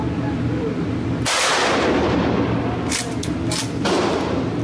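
A 12-gauge Mossberg 500 pump shotgun fires a rifled slug about one and a half seconds in: one loud blast that echoes and dies away over about a second. A few sharp clacks follow, then another shorter bang about four seconds in, over a steady low hum.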